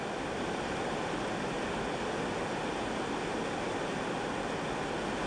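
Mountain stream rushing over rocks and churning into a rock pool: a steady, even rush of water.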